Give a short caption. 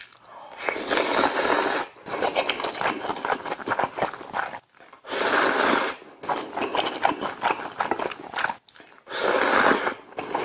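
Close-miked eating of ramen noodles and stew.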